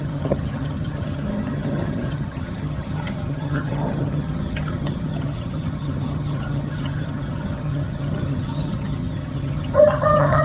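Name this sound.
rooster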